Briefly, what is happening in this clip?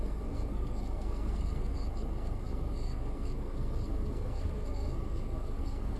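Steady road and engine noise of a moving car as recorded by a dashcam inside the cabin, with a deep rumble.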